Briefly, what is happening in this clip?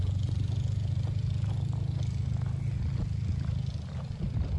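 Blizzard wind buffeting the microphone as a steady low rumble, with soft, irregular footsteps in deep snow.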